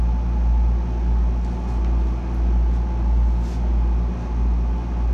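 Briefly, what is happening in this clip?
Air conditioner running steadily.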